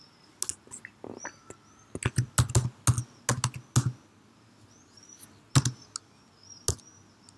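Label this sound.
keyboard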